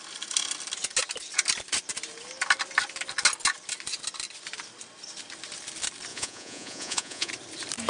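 Irregular light clicks and taps from hands handling a Hercus 9-inch lathe's cast iron bed and stand, with small metal parts clinking now and then.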